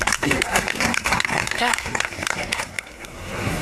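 A small group applauding, with irregular hand claps and voices mixed in; the clapping stops about three seconds in.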